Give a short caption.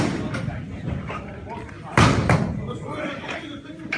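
Voices in a weightlifting training hall.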